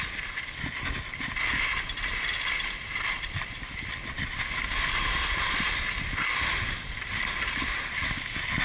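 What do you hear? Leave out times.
Skis hissing and scraping over packed snow on a downhill run, with wind rushing and buffeting over the camera microphone. The noise swells and eases unevenly with the turns.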